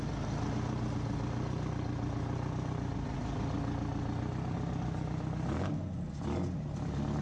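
Diesel engine of a GMC rat-rod pickup, open-stacked, running with a steady note. It eases off briefly about six seconds in, then picks back up.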